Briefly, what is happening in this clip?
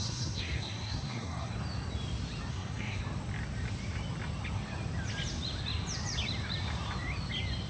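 Birds calling.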